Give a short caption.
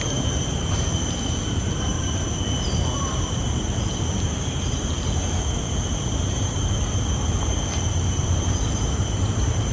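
Steady chorus of insects in tropical garden vegetation: several high, continuous shrill tones held without a break, over a low background rumble.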